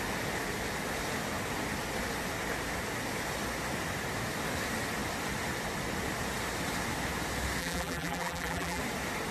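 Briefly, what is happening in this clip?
Steady rush of whitewater from a standing river wave, fast channel water churning over a ledge.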